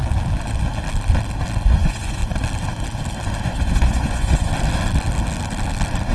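Low wind rumble buffeting the microphone of a motorcycle-mounted camera at road speed, with the motorcycle's running and tyre noise underneath, gusting unevenly throughout.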